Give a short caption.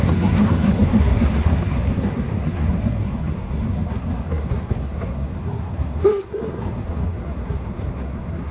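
Harz narrow-gauge steam train departing behind a 'Harzbulle' 2-10-2T tank locomotive. The coach wheels rumble and clatter over the rails, growing louder as the coaches pass close and easing off as the train draws away.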